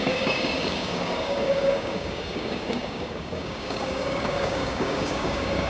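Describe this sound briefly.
Thurbo GTW regional train rolling across the station's track field: its wheels rumble steadily and knock a few times over points and rail joints, with thin squealing tones above.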